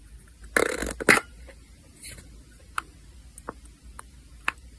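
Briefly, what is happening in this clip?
Nail art tools and supplies being handled.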